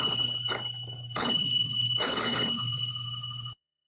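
Bronze Victorian mechanical twist doorbell mounted on a door, being turned and rung repeatedly: a short rattle of the hammer striking the bell dome about once a second, each leaving a high ringing tone that fades. The ringing cuts off abruptly near the end.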